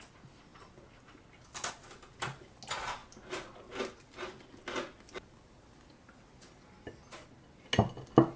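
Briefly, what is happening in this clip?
Metal fondue fork clinking and scraping against a black ceramic fondue pot as a bread cube is dipped and swirled in melted cheese: scattered groups of small clicks.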